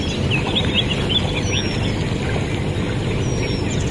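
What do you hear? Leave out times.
Birds calling.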